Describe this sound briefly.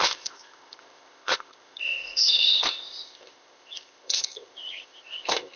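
Blue jay at a seed feeder: a string of sharp cracks and taps at irregular intervals, mixed with a few short, high chirps.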